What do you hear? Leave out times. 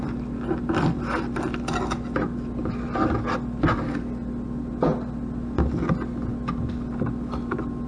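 Fillet knife cutting and scraping through small yellow perch on a plastic cutting board.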